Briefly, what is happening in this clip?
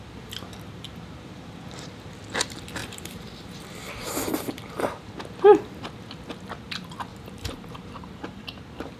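Close-up mukbang eating sounds: lobster meat and rice chewed with wet mouth clicks and smacks.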